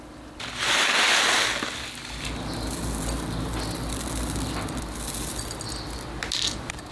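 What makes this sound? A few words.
potting soil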